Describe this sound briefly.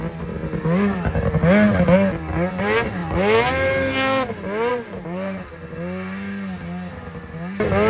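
A 600RS snowmobile's two-stroke engine revved hard in repeated bursts, its pitch climbing and dropping with each stab of the throttle as the sled is hoisted into wheelies.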